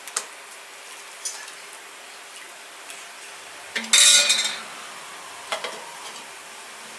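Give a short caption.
Steel ladle clinking and scraping against a nonstick kadai as boiling chicken curry is stirred, with scattered clinks throughout.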